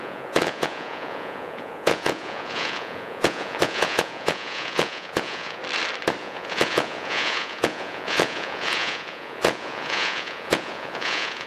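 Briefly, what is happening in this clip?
Aerial fireworks display.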